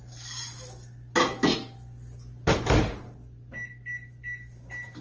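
LG over-the-range microwave being set: a few knocks and clicks, the loudest about two and a half seconds in, then four short beeps from the keypad as the cooking time is entered, all over a steady low hum.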